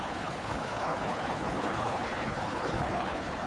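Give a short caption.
Strong storm wind blowing steadily, a dense rushing noise at an even level.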